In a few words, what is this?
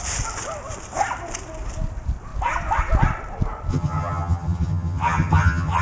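dog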